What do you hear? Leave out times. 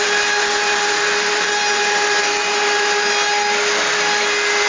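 DABEN CNC 50/70 router's spindle running with a steady whine while its cutter mills a relief into a wooden board, the noise of the bit cutting the wood under it.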